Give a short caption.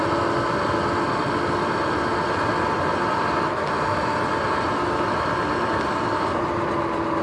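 Sur-Ron X electric dirt bike under way.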